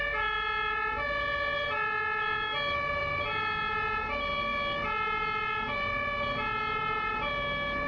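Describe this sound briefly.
German two-tone emergency-vehicle siren (Martinshorn) alternating steadily between a high and a low note, over the low rumble of the vehicle's engine and tyres on the road.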